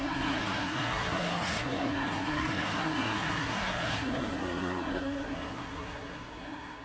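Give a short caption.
Supercharged BMW M54B30 straight-six in a Rotrex-equipped E46 330i, heard from inside the cabin, pulling hard with its pitch climbing.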